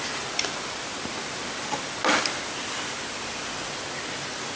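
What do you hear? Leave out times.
Hand cross-stitching with silk thread.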